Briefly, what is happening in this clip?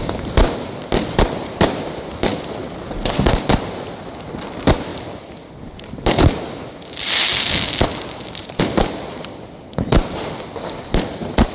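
Fireworks and firecrackers going off overhead.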